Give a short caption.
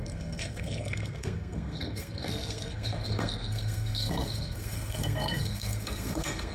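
Halved green orange pressed and twisted by hand on a plastic manual citrus juicer: squishing and trickling juice with a few short plastic knocks and clicks, over a steady low hum.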